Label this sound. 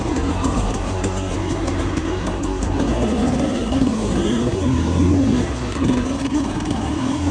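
motorcycle engine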